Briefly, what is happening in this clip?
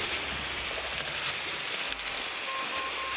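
Steady rushing noise of ocean surf breaking on a beach, with a low rumble that swells and drops away.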